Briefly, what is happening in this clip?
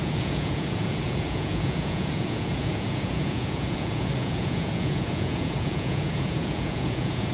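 Steady cabin noise inside a Boeing 767 at cruise altitude: an even, unchanging rush of airflow and engine noise, heaviest in the deep range.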